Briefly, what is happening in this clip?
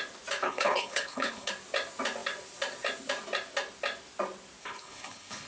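Buttermilk glugging out of a tipped carton into an enamel pot of warm sheep's milk.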